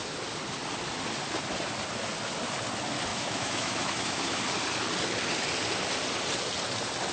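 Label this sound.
stream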